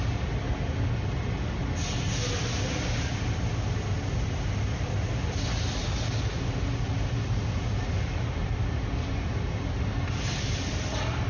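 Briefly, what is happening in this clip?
Steady low machine rumble of a glass-blowing workshop.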